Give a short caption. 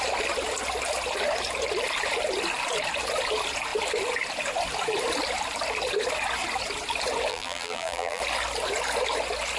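Shallow stream water running over a rock ledge, a steady trickling babble.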